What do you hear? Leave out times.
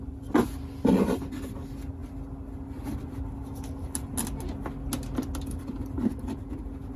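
Handling noise of an aluminium M.2 SSD enclosure being pressed into place in a car's centre-console storage bay with a Velcro command strip.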